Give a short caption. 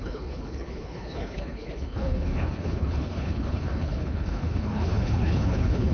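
Inside a moving city bus.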